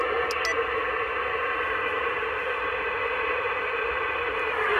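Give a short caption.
CB radio receiver in upper sideband hissing static through its external speaker, with no station coming through clearly: empty band noise, which the operator puts down to propagation dropping off. The hiss changes abruptly a few times.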